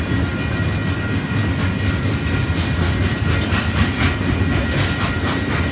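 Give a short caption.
Freight cars rolling past close by: a steady rumble of steel wheels on rail with rapid, irregular clicking over the rail joints and a faint steady high whine from the wheels.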